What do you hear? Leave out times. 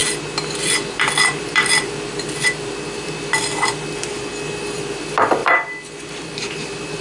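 Dishes knocking and clinking as a small bowl is tapped and scraped against a mixing bowl, emptying melted butter into the arepa flour.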